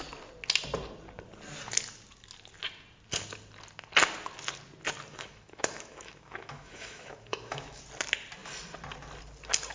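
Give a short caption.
Close-miked eating: a person chewing and biting food, with many sharp, irregular mouth clicks and crunches.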